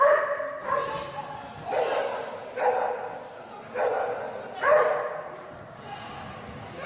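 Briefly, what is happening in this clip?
A dog barking and yipping excitedly in repeated short runs while racing through an agility course.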